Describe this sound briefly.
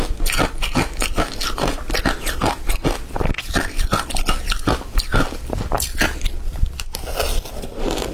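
Crushed ice coated in matcha powder being bitten and chewed: a dense run of crisp crunches.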